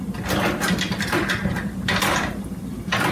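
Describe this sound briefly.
Kitchen utensil drawer opened and rummaged through: repeated clinks and rattles of metal utensils.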